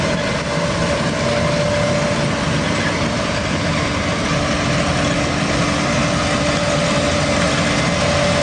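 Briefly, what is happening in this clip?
AVR Puma 4.0 self-propelled potato harvester running steadily as it lifts potatoes, with its engine under load and a steady whining tone from the machine over the engine noise.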